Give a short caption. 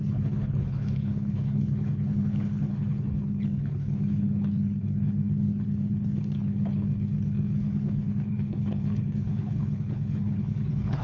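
Boat engine idling with a steady low hum.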